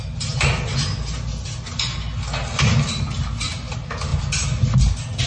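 Scattered light clicks, taps and rustles of parrots and handling in a bird room, with a dull thump about four and a half seconds in. Just before the end comes a short, high parrot chirp, the loudest sound.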